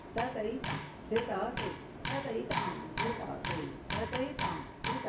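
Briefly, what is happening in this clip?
Tattukazhi, the wooden stick struck on a wooden block, beating time for Bharatanatyam Alarippu in chatushra jati tishra gati.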